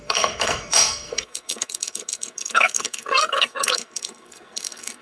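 Ratcheting wrench loosening the metal bolts on the volute of a Polaris PB460 pool booster pump: quick runs of ratchet clicks, with one louder click about a second in.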